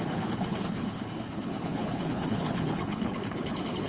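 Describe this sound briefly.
8 HP Briggs & Stratton single-cylinder engine running steadily under load, driving a homemade wooden rail kart along the rails through a belt drive.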